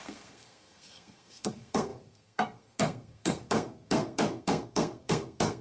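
Hammer tapping a steel transfer punch set in a chuck hole to mark the hole position on the cast-iron backing plate beneath. A couple of strikes come about a second in, then a steady run of about three a second, each with a short metallic ring.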